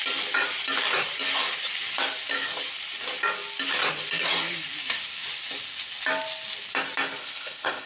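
Metal spatula stirring and scraping rice and vegetables around a metal kadai, clinking against the pan in irregular strokes several times a second, over a steady sizzle of frying.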